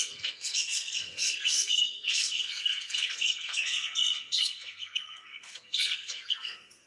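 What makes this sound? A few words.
budgerigar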